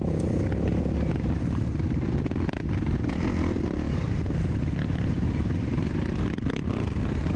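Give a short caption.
Off-road motorcycle engine running steadily while riding a trail, a loud, even rumble with a few sharp knocks.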